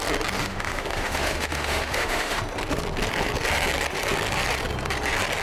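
Inflated 260 latex modelling balloons rubbing against each other and against the hands as the finished balloon lobster is pressed and shaped, a dense run of rubbery friction noise.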